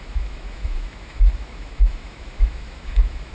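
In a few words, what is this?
footsteps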